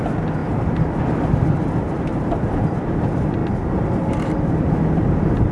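Strong wind rushing through an open vehicle window and buffeting the microphone in a steady noisy rush, with a low steady hum from the vehicle underneath.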